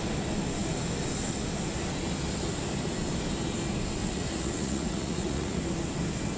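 Jet-turbine noise at an airport apron: a steady high whine over a low rumble, holding even with no change.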